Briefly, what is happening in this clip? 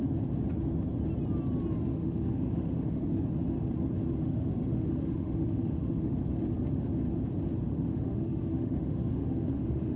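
Steady in-flight cabin noise of a Boeing 767-400: the low rumble of its General Electric CF6 turbofans and the rush of airflow, heard from a window seat over the wing.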